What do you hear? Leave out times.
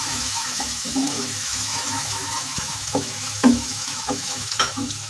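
Crushed garlic sizzling in hot oil with cumin seeds in a nonstick kadai.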